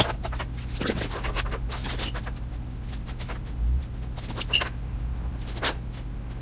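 Scattered light knocks and footsteps as a wooden door laid on a folding table is shifted and lined up, over a low steady hum.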